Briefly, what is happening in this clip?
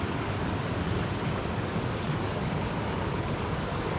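Waterfall: a steady rush of falling water.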